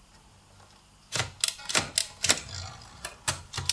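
Manual typewriter keys striking, an irregular run of about ten sharp clacks starting a little over a second in.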